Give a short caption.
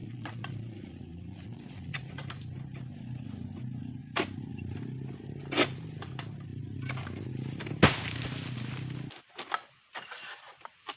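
Egrek, a curved sickle blade on a long pole, cutting at an oil palm's fronds. Sharp snaps and knocks come at irregular intervals.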